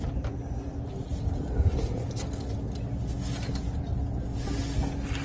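Small scratching and clicking handling noises as the front-differential 4WD actuator of a Dodge Ram 1500 is worked loose from its housing, over a low steady rumble.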